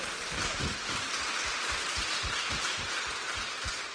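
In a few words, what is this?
applause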